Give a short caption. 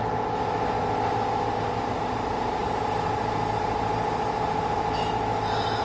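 Kintetsu 1000-series electric train standing at a station, heard from aboard: its on-board equipment keeps up a steady hum made of several held tones.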